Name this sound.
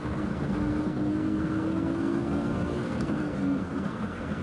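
engine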